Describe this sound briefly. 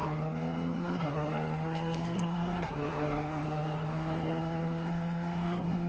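Renault Clio Rally5's turbocharged 1.3-litre four-cylinder engine under hard acceleration, heard inside the cabin.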